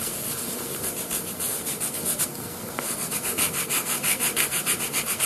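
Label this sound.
blending stump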